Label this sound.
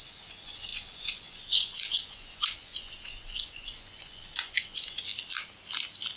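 plastic wrap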